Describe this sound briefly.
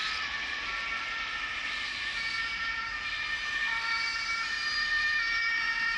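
Steady rushing noise.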